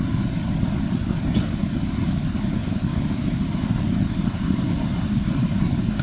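A steady low rumble with a faint high hiss over it and no speech. Two faint ticks come through, one about one and a half seconds in and one near the end.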